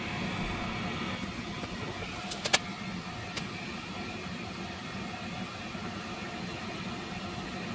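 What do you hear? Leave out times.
Hot air gun running steadily, its fan blowing with a faint hum as it heats a warped plastic tuning dial.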